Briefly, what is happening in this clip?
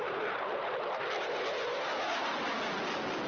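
Eurofighter Typhoon jet fighter's twin jet engines in afterburner, a loud, steady noise as it flies its display.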